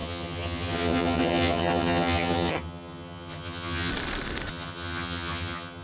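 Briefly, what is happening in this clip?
Radio-controlled scale Unimog truck crawling through grass and dry leaves: its tyres rustle and crackle over the undergrowth with scattered small snaps, under a faint steady whine from its motor.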